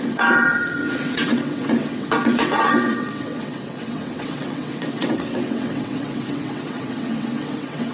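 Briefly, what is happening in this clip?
Metal spatula scraping and clinking against an aluminium wok as water spinach is stir-fried.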